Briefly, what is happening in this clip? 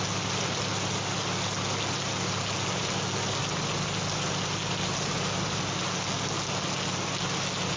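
Steady rain sound with several low, steady tones beneath it, the 'frequencies' of a binaural affirmation track.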